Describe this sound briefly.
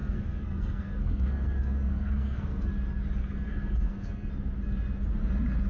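Steady low rumble of motor vehicles, rising and falling in loudness, with a faint steady hum and light scattered clicks over it.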